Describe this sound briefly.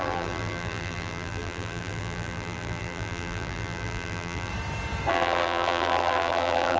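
Approaching diesel locomotive's air horn sounding several notes at once.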